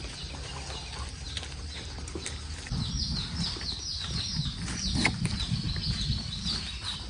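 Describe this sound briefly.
Chickens clucking now and then over a rapid run of high chirping, with about ten sharp, irregularly spaced knocks of a knife striking a wooden chopping block.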